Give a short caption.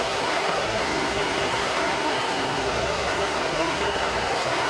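Modified Dayton 2x42 belt grinder running steadily, its abrasive belt driven by a separate electric motor through a small round belt: a continuous motor hum and whine.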